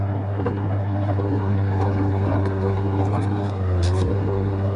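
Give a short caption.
Heavy diesel engine of earthmoving machinery running steadily under load, a deep, constant hum that eases off briefly a few times. Scattered sharp clicks sound over it.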